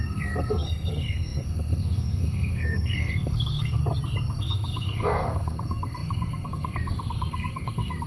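Small birds chirping on and off with short, high calls, joined about halfway through by a rapid, even trill that keeps going. A steady low rumble runs underneath.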